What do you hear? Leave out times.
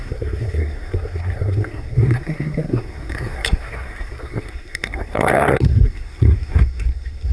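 Seawater sloshing and gurgling around a GoPro held below the surface beside a kayak, muffled by the waterproof housing, with a low rumble. It is broken by a few loud splashes.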